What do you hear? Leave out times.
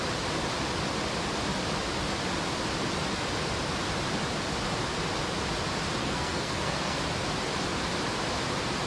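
Steady rushing of a waterfall, water pouring and splashing without a break.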